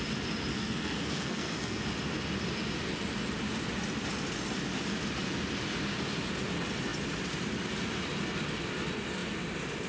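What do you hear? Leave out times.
Long freight train of covered sliding-wall wagons rolling past, wheels running steadily on the rails.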